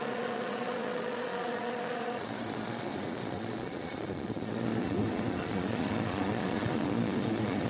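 Purse seiner's deck machinery running while the net is hauled aboard. It starts as a steady hum with a held tone, then after an abrupt change about two seconds in becomes a louder, rougher mechanical rushing with faint high whines, which grows about halfway through.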